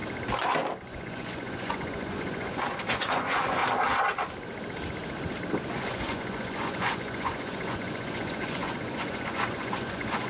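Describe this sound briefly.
Plastic deco mesh rustling and crinkling in irregular bursts as it is bunched and twisted by hand, over a steady faint hum.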